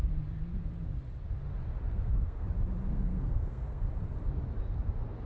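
Low, steady rumble of a rear-engined jet airliner rolling out along the runway just after touchdown.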